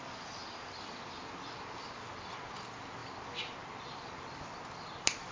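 One sharp snip of bonsai pruning shears cutting through a juniper branch about four and a half seconds in, over a steady faint hiss.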